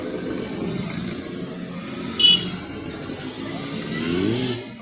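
A stream of motorcycles riding past, engines running. About two and a half seconds in there is a brief, loud, high-pitched beep. Near the end one bike's engine revs up, its pitch rising as it accelerates away.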